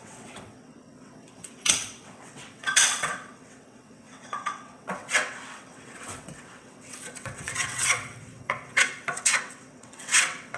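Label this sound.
tiles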